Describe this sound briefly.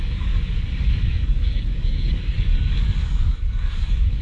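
Wind rumbling on the microphone of a skier moving downhill, over the steady hiss and scrape of skis sliding on packed snow.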